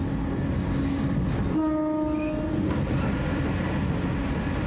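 Diesel railcar running along the line, with a steady engine drone and rail noise. It sounds its horn once for about a second, about two seconds in, as it runs into a tunnel.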